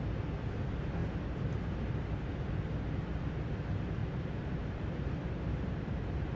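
Steady rushing air noise with a deep low rumble, unchanging throughout: the ventilation running at a pathology grossing station.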